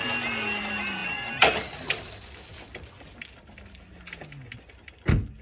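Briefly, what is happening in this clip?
Level crossing yodel alarm warbling as the barriers lower.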